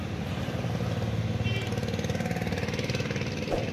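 Road traffic: a small vehicle engine running close by, growing louder about half a second in, with one short sharp knock near the end.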